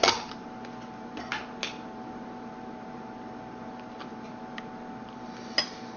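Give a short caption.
Kitchen handling sounds: a few sharp clicks and taps as a plastic yogurt tub is opened and a metal spoon scoops yogurt into a glass bowl.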